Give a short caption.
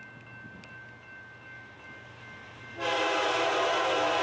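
Horn of a BNSF GE Dash 9-44CW diesel locomotive sounding the grade-crossing signal: two long blasts, a short one and a long one.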